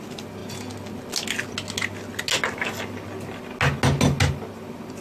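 Eggs tapped against the rim of a white bowl and cracked open: a few scattered clicks, then a quick run of sharper knocks about three and a half seconds in.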